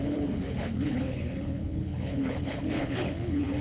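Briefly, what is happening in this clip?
Armattan 355 tricopter's electric motors and propellers whining in flight, pitch rising and falling over and over as the throttle changes through its flips and passes.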